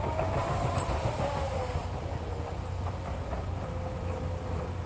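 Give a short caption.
Caterpillar 953D track loader's diesel engine running as the machine manoeuvres.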